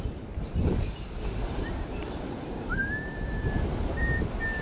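Wind buffeting the microphone, and from about three seconds in a person whistling a tune in held notes with small slides between them.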